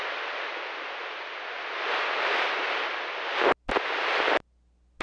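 Analog FM radio hiss from a weak signal at the fringe of range, coming through the receiving radio's audio. About three and a half seconds in, the signal fading in and out cuts the hiss off abruptly twice, the second time for about half a second.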